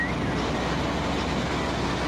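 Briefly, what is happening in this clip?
Steady city background noise: an even rumble and hum of distant traffic.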